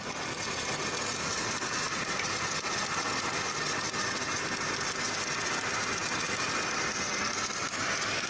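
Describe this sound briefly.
Automatic longitudinal seam welding machine running a weld.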